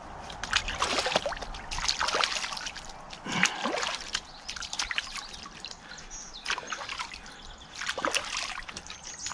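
Creek water splashing and trickling in irregular bursts.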